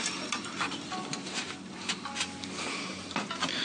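A few faint clicks and taps, about half a second in and again near the end, from hands handling the front-panel wires inside an open computer case, over quiet room tone.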